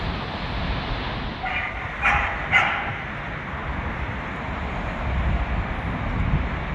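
A dog barks three times in quick succession about two seconds in, over a steady rumble of wind and road traffic.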